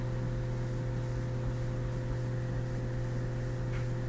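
Steady low electrical hum with an even background hiss.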